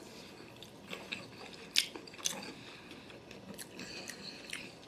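Close-miked chewing of a mouthful of California roll sushi: soft, wet mouth sounds with scattered small clicks, the sharpest about two seconds in.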